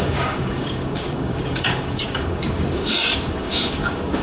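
Rubbing and scraping handling noises over a faint low hum, with a few short clicks. One louder rasping rustle comes about three seconds in.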